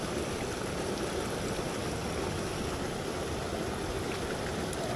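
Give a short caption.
Mountain headwater stream rushing steadily.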